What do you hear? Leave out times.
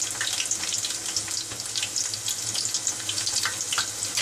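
Battered vegetable tempura (eggplant, fern fiddleheads and angelica-tree buds) deep-frying in a pot of oil: a steady high sizzle thick with crackles. The sizzle has not died down, the sign that the tempura is not yet ready to lift out.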